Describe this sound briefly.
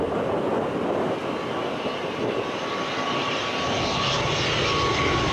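Jet airliner on final approach passing low overhead to land.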